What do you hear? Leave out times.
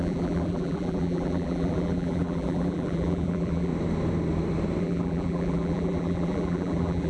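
Single-engine propeller airplane's engine and propeller droning steadily in flight, heard from inside the cockpit with a constant low hum under the cabin noise.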